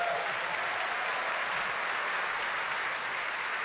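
Concert audience applauding steadily at the end of a big-band jazz number.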